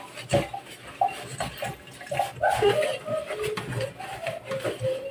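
Wet sponge scrubbing the inside of a plastic water-purifier filter housing, rubbing with short squeaks, and a knock about half a second in.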